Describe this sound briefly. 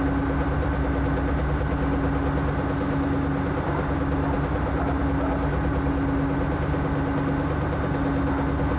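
Stadler GTW diesel multiple unit's engine running steadily at idle as the train stands at the station, a low hum with a slightly pulsing tone.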